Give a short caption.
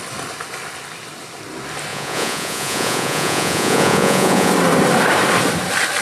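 Land Rover Defender 90 P300's four-cylinder turbo petrol engine pulling as the SUV drives over a muddy woodland track, its tyres churning and splashing through the mud.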